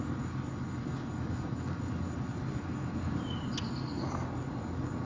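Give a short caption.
A steady low rumble of outdoor background noise.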